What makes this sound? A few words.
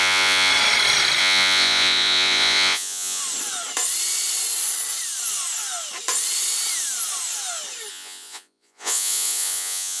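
mitre saw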